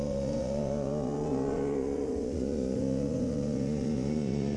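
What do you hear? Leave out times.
Aprilia Tuono V4 1100 Factory's V4 engine heard from on board, its pitch rising and falling again and again as the bike accelerates and slows through a run of corners.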